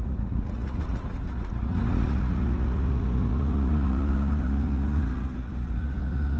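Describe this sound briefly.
Benelli TRK 502X's parallel-twin engine heard from the saddle, rising in pitch again and again as it pulls up through the gears and dropping at each shift, over wind rush.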